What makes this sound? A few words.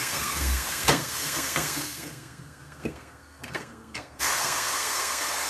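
bead breaker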